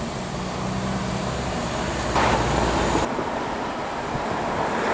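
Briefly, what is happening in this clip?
EF64 electric locomotive hauling a coupled car at low speed.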